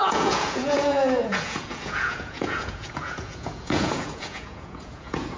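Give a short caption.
Tennis rally on a clay court.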